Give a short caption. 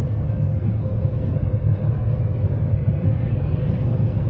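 Tram running along its track, heard from inside the car.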